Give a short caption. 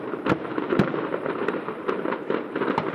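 Fireworks display.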